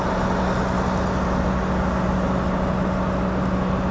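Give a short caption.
Steady low hum of vehicle engines running on the street, holding one even pitch with no siren sounding.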